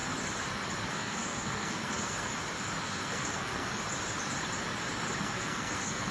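Steady outdoor ambience: faint, even insect chirring over a soft hiss, with no single event standing out.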